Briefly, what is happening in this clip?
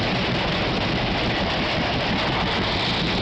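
Loud, distorted roar from a spinning Waltzer fairground ride, the ride's noise and wind buffeting the phone microphone as the car whirls.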